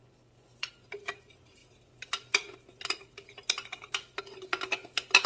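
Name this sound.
utensil on jar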